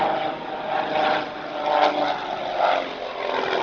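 Engine of a propeller-driven aeroplane running steadily, its pitch shifting slightly.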